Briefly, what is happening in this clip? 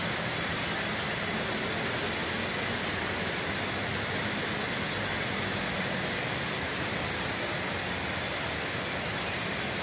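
Steady outdoor ambience.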